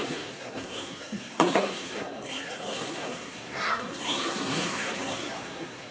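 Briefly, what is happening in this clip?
Radio-controlled monster truck running and jumping, its motor whining up and down in pitch with the throttle.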